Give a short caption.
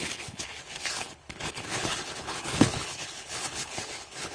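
Paper towel rubbing and crinkling as a brass padlock and its key are wiped clean, with many small metallic clicks and clinks of the lock being handled.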